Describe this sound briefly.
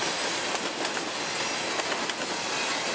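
A long freight train of Norfolk Southern covered hopper cars rolling past: the steady noise of steel wheels on the rails, carrying on without a break.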